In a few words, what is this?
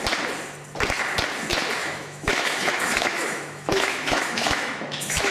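clapping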